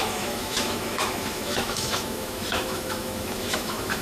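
Tarot cards being handled: faint, light clicks and taps at irregular intervals, with near silence between them.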